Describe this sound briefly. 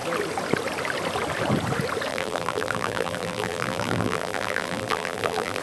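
Water flowing steadily over a small waterfall, a continuous splashing rush.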